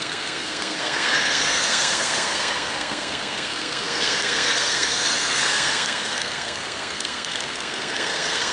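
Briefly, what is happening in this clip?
Steady outdoor rush of traffic on wet, slushy roads.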